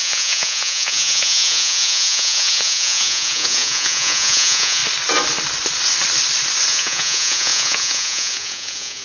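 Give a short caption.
Slices of beef tongue sizzling and crackling on a hot flat griddle over charcoal as they are turned with tongs.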